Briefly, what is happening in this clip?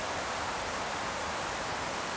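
Shallow creek water running over a stony riffle: a steady rushing and burbling.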